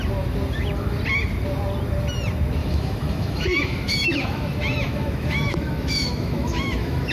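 Alexandrine parakeets calling in flight: repeated short, arched screeches, one after another, over a steady low rumble. Two sharp clicks cut in, about three and a half and five and a half seconds in.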